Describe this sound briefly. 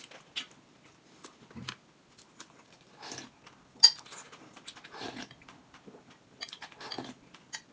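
Eating from a glass bowl with a metal spoon: scattered clicks of the spoon against the glass, with chewing between them.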